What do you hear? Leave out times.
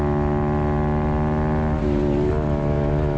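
Apollo RFZ 125cc pit bike's single-cylinder four-stroke engine running at high, nearly steady revs on a top-speed run. The engine note dips briefly a few times.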